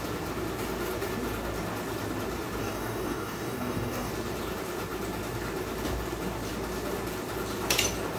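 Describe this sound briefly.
A steady low rumble throughout.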